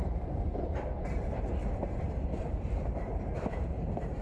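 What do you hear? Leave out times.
Freight train rolling at speed, heard close up from a moving wagon.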